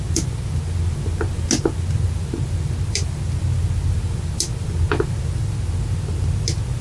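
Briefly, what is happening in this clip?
Flush cutters snipping the excess wire legs of soldered components on a small circuit board.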